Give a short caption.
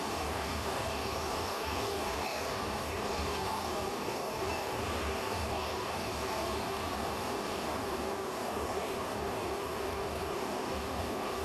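Aircraft turbine engine running steadily: a constant drone with a faint steady whine.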